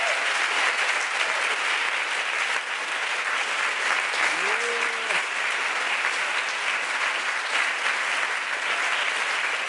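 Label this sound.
applause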